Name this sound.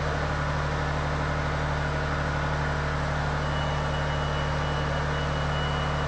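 boom lift engine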